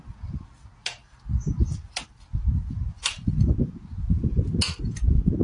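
Hoof knife paring a horse's hoof: four sharp clicking cuts, roughly a second apart, over a low rustling rumble that grows louder toward the end.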